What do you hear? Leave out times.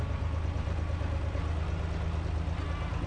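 Universal U445 DT tractor's four-cylinder diesel engine running steadily under load, heard from inside the open cab while it pulls a rotary tiller through the soil.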